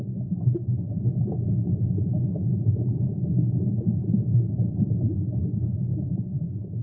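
Underwater ambience: a steady low rumble with many small scattered pops, like bubbles, dropping away near the end.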